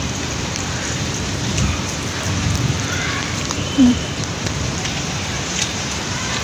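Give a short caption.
Steady rain falling on a rooftop: an even hiss of rain.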